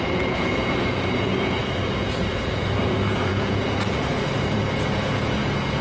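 Container freight train's wagons rolling past at speed: a steady rumble and rattle of wheels on rail, with a thin steady high whine and a few sharp clicks.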